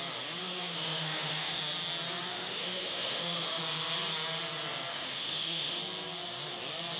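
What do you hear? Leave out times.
Several two-stroke underbone race motorcycles buzzing at high revs as they pass, their pitch rising and falling with throttle and gear changes.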